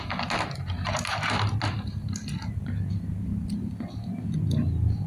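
Small clicks and taps of action-figure armor pieces being handled and fitted onto the figure's arm. They come thick in the first two seconds, then thin out to a few scattered ticks.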